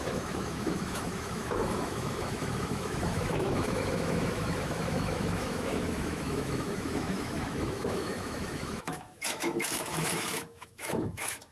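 Forklift engine running steadily, with one loud clunk about three and a half seconds in. Partway through, the engine noise gives way to a series of sharp metal knocks and clanks as parts of an old woodworking machine are handled.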